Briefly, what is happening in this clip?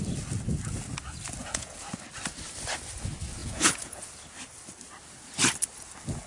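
A Thoroughbred gelding's hooves thudding on grass as it canters and trots loose around a pasture.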